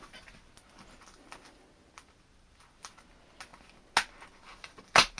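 Fingers picking and prying at a cardboard mailer box's flap: scattered light clicks and scratches, then two sharp snaps, about four and five seconds in, as the cardboard comes free.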